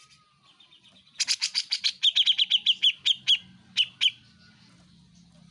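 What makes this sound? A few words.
bulbul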